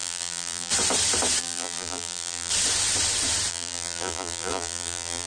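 Onion and spice masala sizzling in a hot nonstick frying pan just after a little water is poured in, a steady hiss that slowly dies down. A few short scraping strokes come as the masala is stirred with a silicone spatula.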